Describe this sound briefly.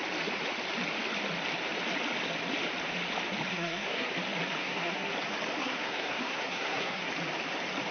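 Shallow boulder-strewn forest stream flowing steadily over stones.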